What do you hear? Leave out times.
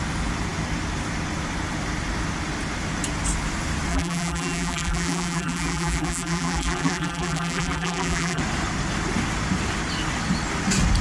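Commercial front-loading washing machine tumbling a load of bedding in water on its wash cycle: a steady low rumble and motor hum as the drum turns.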